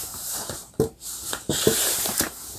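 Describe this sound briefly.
Rummaging by hand through a cardboard box of figurines and collectibles: irregular light knocks and rustling as items are moved about.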